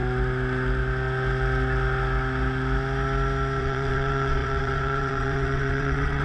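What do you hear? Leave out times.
Electric motor and propeller of an E-flite Carbon-Z Cub RC plane in flight, a steady droning whine that rises and falls in pitch several times with the throttle.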